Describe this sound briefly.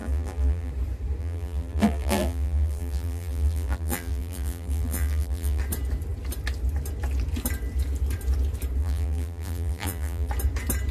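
Wooden chopsticks stirring raw squid pieces in a stainless steel bowl: irregular light clicks and taps of the chopsticks against the metal bowl, over a steady low hum.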